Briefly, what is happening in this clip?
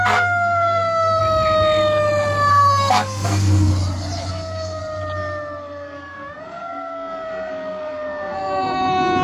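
Fire engine siren wailing.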